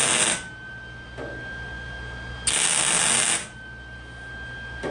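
MIG welder laying two short tack welds, each a crackling sizzle of about a second that starts and stops abruptly. The first ends about half a second in and the second comes about two seconds later. A faint steady high whine runs underneath.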